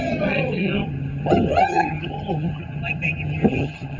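People's voices talking and exclaiming quietly over a steady low hum. The hum stops with a sharp click near the end.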